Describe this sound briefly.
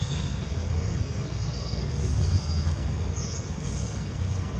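Birds calling in the trees: many short, high chirps that dip and rise, repeated throughout.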